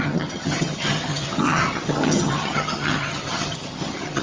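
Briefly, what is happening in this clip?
Two puppies play-wrestling and tugging at a toy: scuffling on the bed and short puppy vocalizations.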